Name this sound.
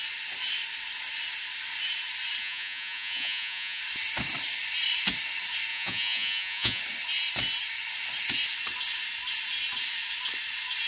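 insects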